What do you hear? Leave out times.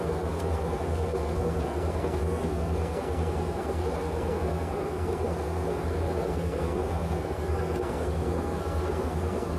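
Inboard boat engine, a MerCruiser 7.4-litre, idling with a steady low drone.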